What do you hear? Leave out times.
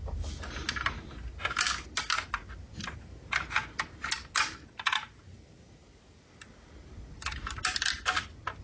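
Irregular clicks, taps and light rattles from hands handling diecast metal model cars and their boxes.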